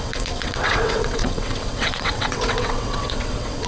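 Small foil sauce sachets crinkling and crackling as they are squeezed out by hand, a run of irregular sharp clicks.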